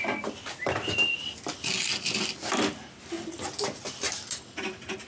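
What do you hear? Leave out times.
Hands handling pine boards and pocket-hole screws on a workbench.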